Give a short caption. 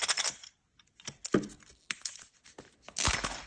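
Kinder Joy egg wrappers being torn and peeled open by hand, crinkling and tearing in several bursts with sharp clicks and snaps between them.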